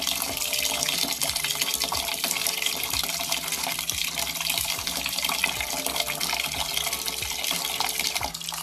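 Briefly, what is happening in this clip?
Tap water pouring steadily into a metal pot of glutinous (sticky) rice and filling it, to wash the rice.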